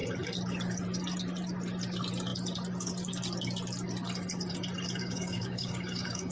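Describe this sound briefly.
Water falling and trickling into an aquarium: a steady fine splashing with many small drips, over a low steady hum.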